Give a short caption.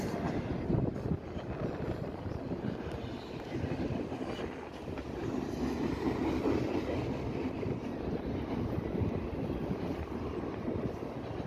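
Double-stack intermodal freight cars rolling steadily past, with a continuous rumble of steel wheels on rail and a few sharp clicks.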